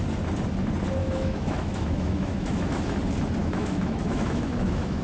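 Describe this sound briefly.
Tram running along its track, heard from inside the car: a steady low rumble with rattling, broken by three short squeaks.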